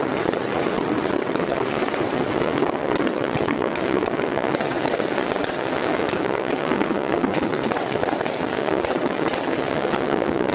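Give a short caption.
Many fireworks and firecrackers going off at once all around, their bangs and crackles running together into a loud, unbroken noise with countless sharp pops on top.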